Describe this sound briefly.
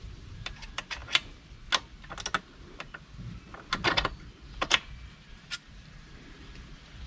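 Sharp metallic clicks and clinks from a KTM footpeg and its stock pin and cotter pin as they are worked into the bracket by hand.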